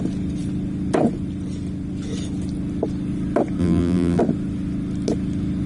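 Meat cleaver chopping a raw beef leg on a wooden chopping board: six sharp strikes at uneven intervals, the first two the loudest, over a steady low hum.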